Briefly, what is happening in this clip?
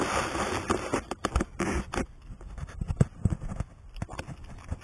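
Handling noise close to the microphone: scraping and rubbing with many small knocks and clicks.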